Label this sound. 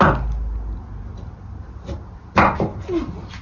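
knock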